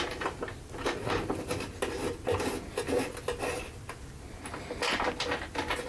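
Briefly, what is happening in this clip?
The bottom door of a 3M M-131 traffic light's housing being handled, closed and latched: a string of separate clicks and knocks.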